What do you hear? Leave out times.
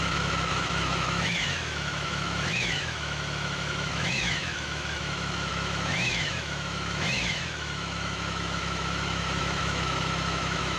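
Triumph Tiger 1050's three-cylinder engine started from cold, catching at once and idling steadily.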